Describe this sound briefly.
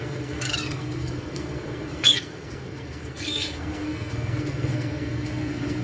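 Alexandrine parakeets giving a few scattered short calls over a steady low hum.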